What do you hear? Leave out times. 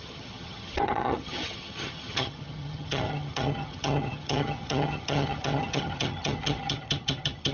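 Small metal hammer tapping a pin into a knife's antler handle: a few separate taps.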